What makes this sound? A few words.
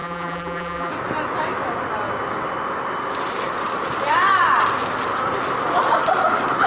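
pouring beer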